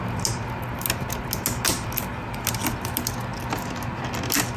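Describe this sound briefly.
Gloss black vinyl wrap film crackling and clicking as fingers pull, fold and press it.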